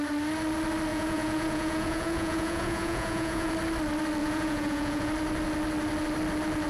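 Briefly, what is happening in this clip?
Small remote-controlled aircraft's motor and rotors whining steadily, heard from its onboard camera.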